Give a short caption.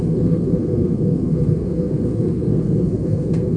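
Steady cabin drone of an Airbus A320-214 airliner in flight: engine and airflow noise heard from inside the passenger cabin, a deep even rumble with a faint high whine over it.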